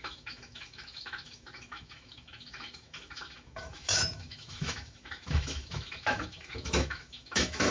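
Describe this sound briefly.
A cooking utensil scraping and clinking against a frying pan in bursts of rapid knocks.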